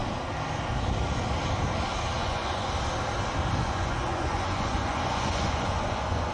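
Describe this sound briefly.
Airbus A320's twin jet engines running steadily as the airliner rolls along the runway, a loud even rush with a faint whine.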